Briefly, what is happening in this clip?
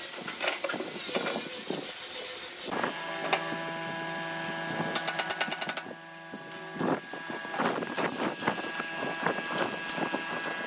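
BURT wood lathe spinning a glued-up segmented wood blank while a hand-held gouge cuts into it: a steady, rough cutting noise.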